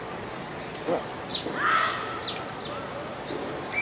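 Outdoor background hiss with a few short, high chirps from small birds in the middle, and a brief distant call or voice around the same time.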